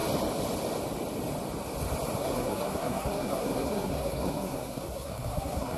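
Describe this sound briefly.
Ocean surf breaking on a sandy beach and washing up the shore: a steady rushing noise that swells and eases with the waves.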